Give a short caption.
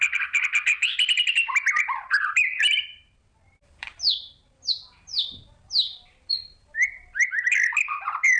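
White-rumped shama (murai batu) singing in bursts of varied phrases. It opens with quick runs of repeated notes.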